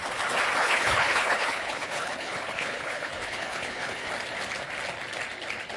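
Audience applauding. It starts all at once, is loudest about a second in, then slowly dies down.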